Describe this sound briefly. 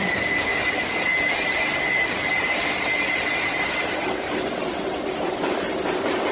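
Steady workshop machine noise.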